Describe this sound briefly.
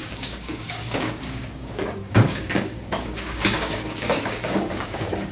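Cardboard packaging being handled: the flaps of a large cardboard box opened and the inner boxes slid out, giving irregular scrapes, rustles and knocks.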